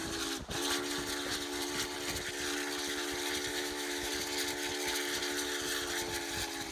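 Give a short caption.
Union Pacific 844's steam whistle blowing one long chord blast.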